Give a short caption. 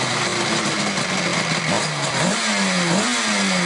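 Suzuki RG500 Gamma's two-stroke square-four engine, breathing through two 2-into-1 exhausts, revved at a standstill. The throttle is blipped over and over, so the pitch climbs and falls.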